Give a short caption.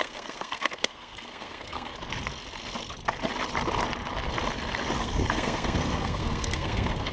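Mountain bike riding fast down a dirt trail: tyres rolling and the bike clattering over rocks.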